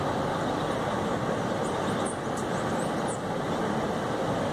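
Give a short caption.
Freight train's hopper wagons rolling across a high concrete viaduct: a steady, unbroken rumble of the passing cars, with a few faint high squeaks here and there.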